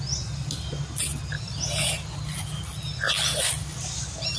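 Short sharp animal calls over a steady low hum: a brief one about a second in, then a longer, louder one a little past three seconds.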